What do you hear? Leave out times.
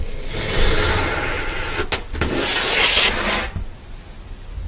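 Metal ice-cream scoop scraping and cutting through a block of packed sand, with a gritty rasp. Long drawn-out strokes come first.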